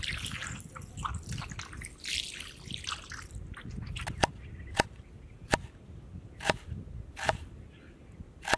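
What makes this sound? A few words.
knife chopping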